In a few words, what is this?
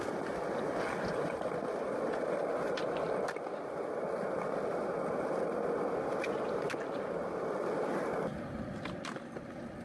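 skateboard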